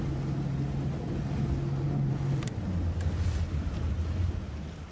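Bass boat's outboard motor running under way, with a steady hum over the rush of wind and water; about three seconds in its pitch drops to a lower hum.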